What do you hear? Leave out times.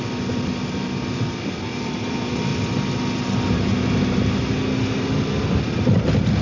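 Car driving along a road: steady engine hum and road rumble heard from inside the cabin.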